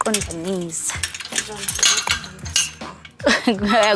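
Metal gate hardware clinking and rattling, a quick run of sharp metallic clicks, as a chain-link gate's latch and chain are worked; voices briefly at the start and end.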